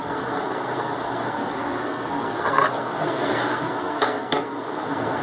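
A steady rushing background noise, with a few light knocks and clicks as a plate and a plastic bowl are handled on a wooden table.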